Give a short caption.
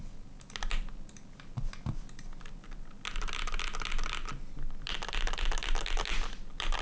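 Continuous fast typing on a custom mechanical keyboard, a KBD75 v3.1 with lubed Gateron X linear switches on a brass plate and GMK keycaps: a dense run of keystroke clacks.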